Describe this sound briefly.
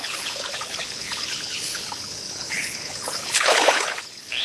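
Shallow water trickling and lapping as a young crocodile moves through it.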